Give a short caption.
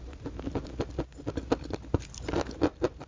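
Close-miked chewing and crunching of crumbly dry white clay: a dense, continuous run of sharp crunches and wet mouth sounds as the pieces are bitten and ground down.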